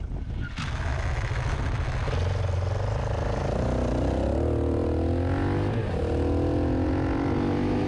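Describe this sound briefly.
KTM 690 SMC-R's single-cylinder engine under way, revving up through the gears several times with the pitch climbing and dropping back at each shift.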